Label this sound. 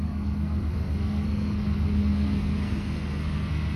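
engine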